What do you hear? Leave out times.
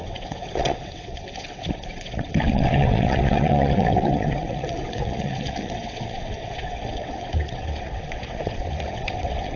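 Underwater recording from a scuba diver.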